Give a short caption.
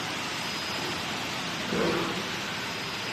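Ritec GS400 CNC band sawing machine running with a steady mechanical whir and hiss.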